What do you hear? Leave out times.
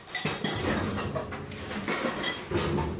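Irregular clattering and knocking of hard household belongings being handled, moved and dropped into boxes, with brief bits of indistinct talk.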